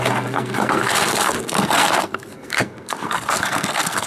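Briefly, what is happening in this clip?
A cardboard box of baseball card packs being opened by hand and its foil packs handled. A few sharp knocks come first.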